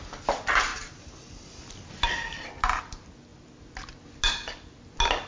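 Metal spoon scraping and clinking against a skillet while chicken pie filling is stirred and scooped out: a few separate clinks and scrapes, the sharpest two near the end.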